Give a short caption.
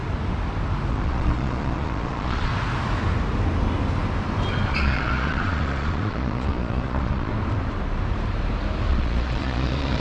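Street traffic: a steady rumble of cars and motor scooters.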